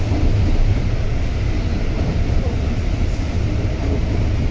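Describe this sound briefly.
Volvo B9TL double-decker bus on the move, heard from inside: a steady low rumble of the diesel engine and road noise, with no sharp events.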